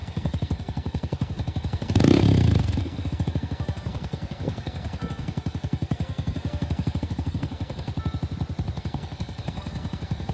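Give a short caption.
Wind buffeting the microphone on an exposed hilltop: a steady fluttering rumble.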